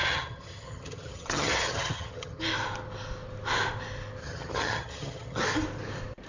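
Two people breathing heavily, a breathy gasp about once a second, the strongest about one and a half seconds in. A steady low hum runs beneath and cuts off near the end.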